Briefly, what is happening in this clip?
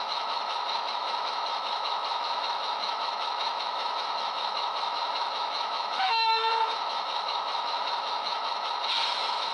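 Sound decoder in a Murphy Models 121 class diesel locomotive model, playing the later-engine sound file through small speakers.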